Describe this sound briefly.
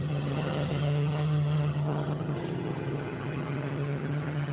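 BMW S1000R inline-four sport motorcycle riding past.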